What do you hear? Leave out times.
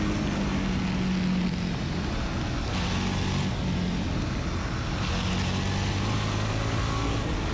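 Suzuki V-Strom 650's V-twin engine running under way, its note rising and falling, with wind noise on the microphone.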